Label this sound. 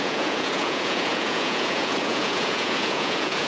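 ocean surf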